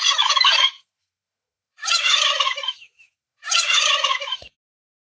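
Turkey gobbling: three rapid, rattling gobbles of about a second each, spaced about a second and a half apart.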